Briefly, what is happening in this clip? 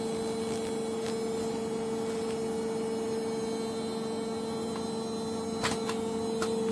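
Samsung Ecobubble WW80J5355MW front-loading washing machine on its spin cycle, the drum spinning with a steady high motor whine and hum that swells slightly a couple of times. A few brief sharp ticks sound over it.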